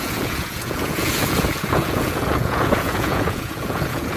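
Wind buffeting the microphone over water splashing and rushing against the hull of a small fibreglass boat under way on choppy water.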